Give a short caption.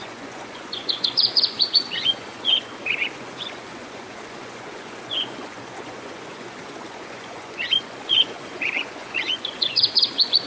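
Songbirds singing in a nature recording.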